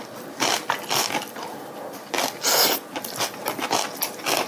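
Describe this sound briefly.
Close-up eating sounds of two people chewing and biting, with irregular clicks of chopsticks against plates and bowls.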